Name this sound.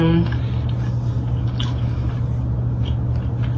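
chewing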